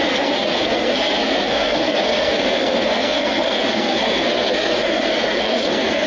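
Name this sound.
whirlpool jets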